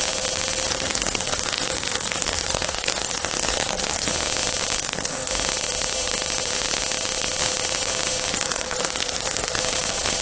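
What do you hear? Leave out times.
Stock car's V8 engine held at steady full speed, heard inside the cabin through an overloaded in-car camera microphone as a harsh, hissy noise with one unchanging hum beneath it.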